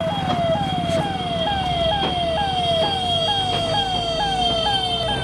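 Ambulance siren wailing in a fast repeating cycle, each a quick jump up and slower fall in pitch about twice a second, over a steady high tone and low engine rumble; it starts suddenly.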